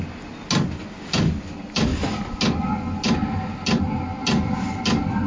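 Vevor all-in-one diesel heater's fuel dosing pump ticking steadily, about three ticks every two seconds, as the heater starts up after the glow plug has lit it. A steady hum from the heater's fan comes in about one and a half seconds in as it ramps up.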